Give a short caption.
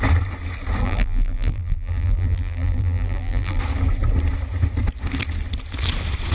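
Surf and wind noise from a camera riding a wave with a surfer: water rushing and wind buffeting the microphone, a heavy low rumble with scattered splashy crackles.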